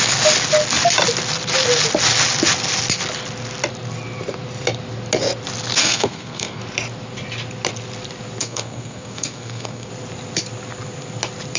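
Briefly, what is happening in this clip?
Plastic bakery bag crinkling and rustling as bread is handled, with a series of sharp snips from kitchen scissors cutting through the bread.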